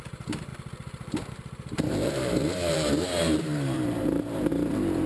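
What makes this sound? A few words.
ATV engine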